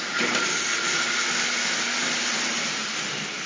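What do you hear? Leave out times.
Marx 999 toy electric train running on three-rail tinplate track: a steady whir of the electric motor with the rumble of wheels on the metal rails.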